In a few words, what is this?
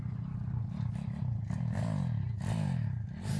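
motorcycle engine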